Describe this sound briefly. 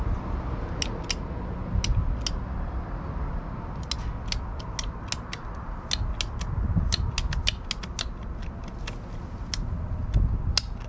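Irregular sharp clicks and creaks from hand work on a buried water service line at the meter, with a low rumble underneath.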